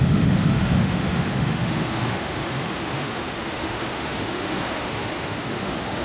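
Rain falling steadily, a dense even hiss, with a low rumble in the first couple of seconds.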